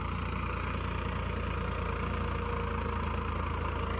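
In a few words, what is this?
tractor engine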